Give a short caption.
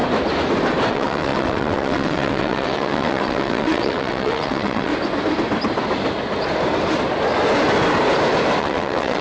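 Mixed freight train of tank cars and boxcars passing close at about 49 mph: steel wheels on the rails make a loud, steady rumble and clickety-clack over the rail joints.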